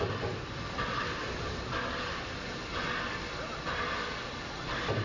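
Victorian Railways R class steam locomotive R761 giving off rhythmic beats of steam, about one a second, over a steady hiss.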